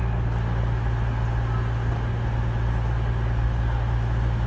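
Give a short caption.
A CrossCountry Voyager diesel multiple unit idling at a platform, a steady low engine hum.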